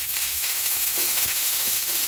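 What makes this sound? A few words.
frying onions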